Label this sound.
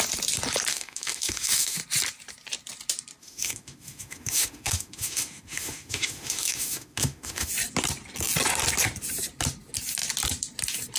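card pack wrapper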